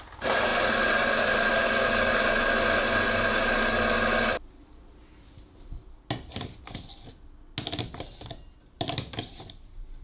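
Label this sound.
coffee grinder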